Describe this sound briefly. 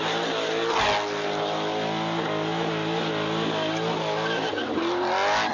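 Car engine revving hard in repeated rises and falls while the tires squeal and skid through donuts and burnouts.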